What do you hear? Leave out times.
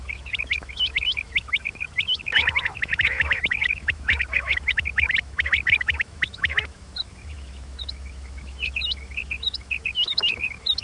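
Male quail (batair) calling: rapid runs of short, high chirps in bursts separated by brief lulls, over a steady low hum.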